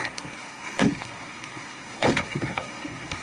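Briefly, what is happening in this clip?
Hand axe chopping and splitting firewood.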